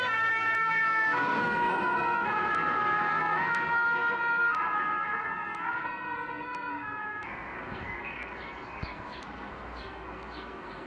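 Two-tone siren of a French fire engine, stepping back and forth between a high and a low pitch for about eight seconds. After that, a bird chirps over and over against outdoor background noise.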